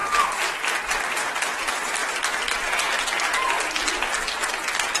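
Audience applauding, with a short whistle right at the start and another about two-thirds of the way through.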